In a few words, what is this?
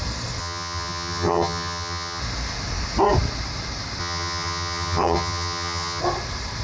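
dog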